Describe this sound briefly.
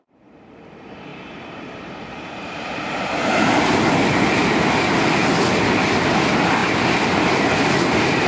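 Two N700-series Shinkansen bullet trains passing at high speed one after the other, each a loud rush of wheel and air noise. The first fades.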